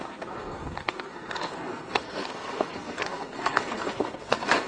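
Dry leaf litter and twigs rustling and crackling in irregular snaps as they are trodden on and pushed aside by hand.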